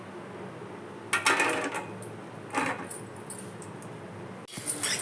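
A handful of cashew nuts tipped into a stainless steel pan of melted ghee, clattering against the metal in one burst and a shorter one about a second later. Near the end comes a short hissing burst.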